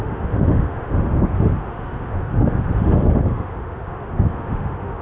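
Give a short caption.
Wind buffeting the microphone.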